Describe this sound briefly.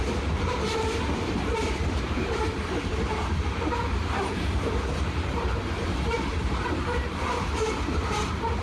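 Loaded coal cars of a freight train rolling past: a steady rumble of steel wheels on rail.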